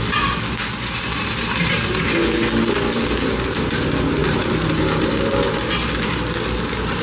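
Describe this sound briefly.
Tortillas frying in a little olive oil in a pan on medium heat.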